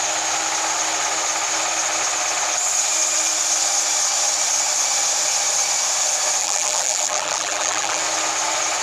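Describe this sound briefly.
Sawmill band saw cutting lengthwise through a log: a loud, steady hiss of the blade in the wood over the hum of the machine.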